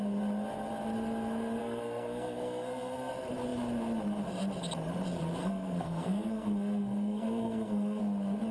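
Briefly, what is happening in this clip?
Ford Fiesta R2 rally car's four-cylinder engine, heard from inside the cabin at full pace on a stage: the revs climb and fall again and again as it accelerates, shifts and brakes for corners.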